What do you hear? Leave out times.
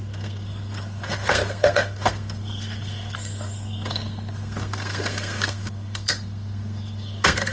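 Porsche Cayman S plastic dashboard knocking and clicking as it is worked free of its mounting points and lifted out of the car.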